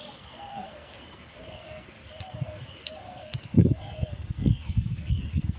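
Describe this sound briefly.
Birds calling: a short low call repeated over and over.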